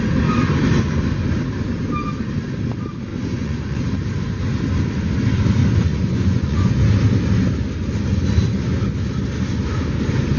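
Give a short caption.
A slow-moving CSX freight train's tank cars and boxcars rolling past: a steady low rumble and rattle of steel wheels on the rails, with a couple of brief higher scraping sounds late on.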